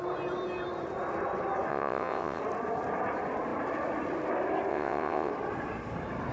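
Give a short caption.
Jet noise from a four-jet military formation flying overhead, a steady sound that swells and eases, mixed with crowd voices throughout.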